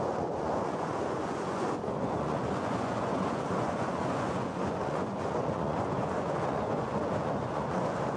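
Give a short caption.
Steady rushing wind noise on the microphone of a moving car, mixed with road and tyre noise.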